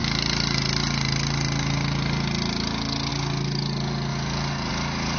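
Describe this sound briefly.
Petrol walk-behind rotary tiller's 8.5-horsepower engine running steadily under load as its tines churn through soil.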